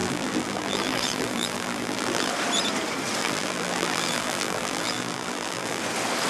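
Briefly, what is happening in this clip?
Steady rush of water and wind at an ocean inlet, with wind buffeting the microphone.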